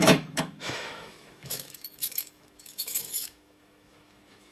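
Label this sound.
metal objects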